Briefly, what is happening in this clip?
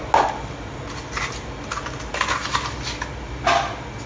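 Chicken simmering in a pan of yellow coconut-milk broth, with scattered, irregular bubbling pops over a steady low hum.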